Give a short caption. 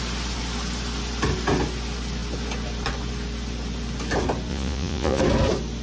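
Seasoned shrimp sizzling in a hot pan.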